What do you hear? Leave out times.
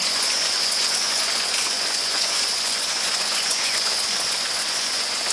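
Rain falling on a river's surface: an even hiss with many small drop patters, over a steady high-pitched drone.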